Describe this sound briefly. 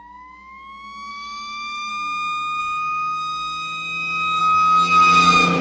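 Fire engine siren winding up from low to a high, steady pitch and holding it, with the truck's engine running underneath.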